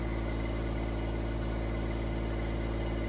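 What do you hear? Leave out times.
Kubota LX2610 compact tractor's three-cylinder diesel engine idling steadily.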